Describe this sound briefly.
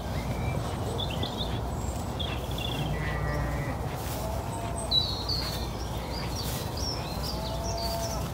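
Small birds singing and calling in an orchard, short chirps and warbles scattered throughout.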